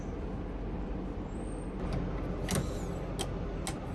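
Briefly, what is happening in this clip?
A steady low machine hum, with sharp metal clinks from steel parts being handled.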